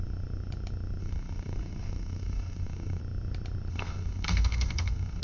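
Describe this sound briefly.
Computer keyboard typing while editing code. There are a few isolated keystrokes early on.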